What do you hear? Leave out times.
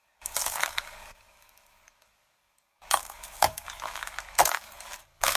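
A car tyre crushing objects, first a plastic toy bus and later raw potatoes, in several loud bursts of cracking and crunching that are cut apart by abrupt silences.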